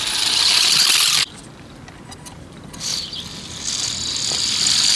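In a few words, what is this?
RC car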